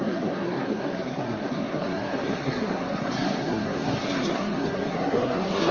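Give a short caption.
Steady rushing of a swollen river pouring over a weir.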